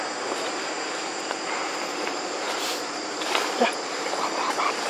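Steady high-pitched drone of insects in the surrounding vegetation, with a brief louder sound about three and a half seconds in.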